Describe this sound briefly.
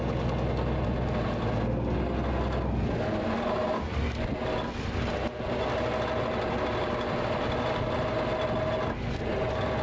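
A fishing boat's engine and machinery running steadily.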